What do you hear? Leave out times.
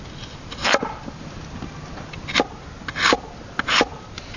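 Knife chopping vegetables on a cutting board.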